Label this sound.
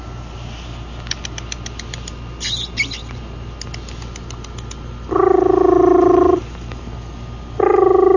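puppy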